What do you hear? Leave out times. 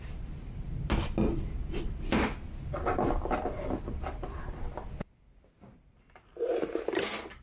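Brass carriage clock case parts being handled and set down in a parts tray: scattered light clinks and knocks of metal.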